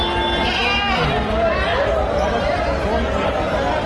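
Young goats bleating, with a curving call about a second in, over the steady voices and chatter of a crowd.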